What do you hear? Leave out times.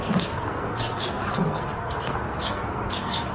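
Bleach-and-water solution pouring from a plastic gallon jug over a wooden birdhouse and splashing down into a galvanized metal washtub, a steady run of splashing.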